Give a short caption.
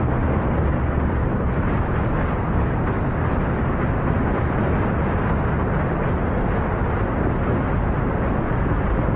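The four RS-25 main engines of the SLS core stage firing, heard from afar: a loud, steady, deep rumble with a faint crackle on top.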